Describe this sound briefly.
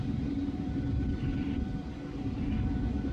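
Alsthom 4304 diesel-electric locomotive running as it slowly approaches and draws into the station.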